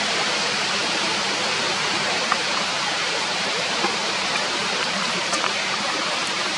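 Steady, even rushing background noise with a few faint clicks.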